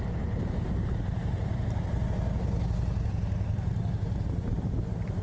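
Wind buffeting the camera's microphone: a steady, fluttering low rumble.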